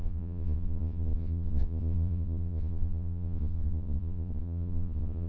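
A car driving along a highway at speed: a steady low rumble of engine and tyre noise.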